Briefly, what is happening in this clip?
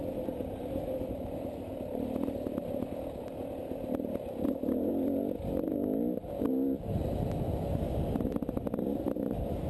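Beta 300 RR two-stroke dirt bike engine running on a trail, its revs rising and falling with the throttle.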